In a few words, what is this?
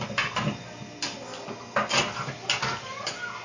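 pot stirring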